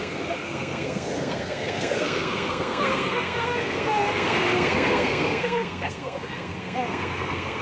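Small waves breaking and washing up onto a sandy beach: a continuous rush of surf that swells and eases as the waves come in.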